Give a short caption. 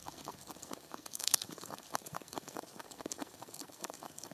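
Rabbit chewing dry hay close to the microphone: a fast, continuous crisp crunching, with a few louder snaps of stems scattered through.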